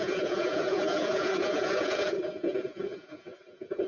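Steady rush of air and fan noise from the venturi valve test ductwork as the duct static pressure is raised. The hiss cuts off suddenly about two seconds in, leaving a fainter, lower noise.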